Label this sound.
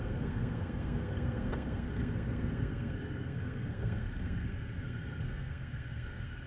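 car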